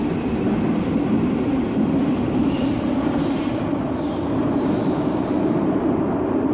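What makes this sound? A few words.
metro train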